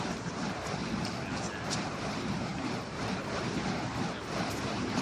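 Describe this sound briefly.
Steady wind noise buffeting the microphone, with the rush of sea surf behind it.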